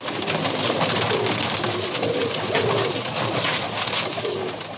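Pigeons cooing over a steady hiss, growing fainter toward the end.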